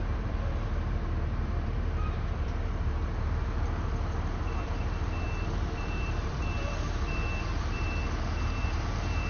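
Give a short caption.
Heavy vehicle engine running with a steady low rumble.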